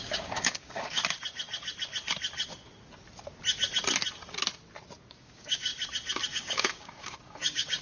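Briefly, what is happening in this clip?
Spotted hyaena crunching and cracking a bone in its jaws, with a sharp crack now and then.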